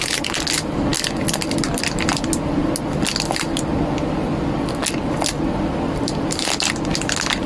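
Thin clear plastic bag crinkling and crackling faintly in irregular small ticks as the pedometer wrapped in it is turned over in the hands.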